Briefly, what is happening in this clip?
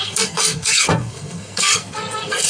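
Stainless slotted spatula scraping and clattering against a wok while stir-frying.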